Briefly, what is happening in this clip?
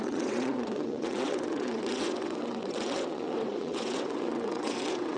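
Several race motorcycle engines running together, their pitch rising and falling again and again as they are revved, with frequent short sharp cracks.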